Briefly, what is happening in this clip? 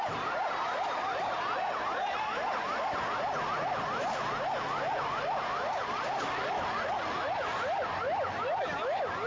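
Fire engine's siren sounding a fast yelp.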